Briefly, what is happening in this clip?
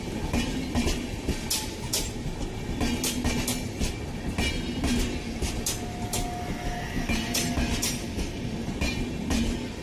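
Indian Railways LHB passenger coaches passing close by at speed: a steady rumble of steel wheels on the rails, broken by many sharp clacks and low thumps as the bogies run over rail joints.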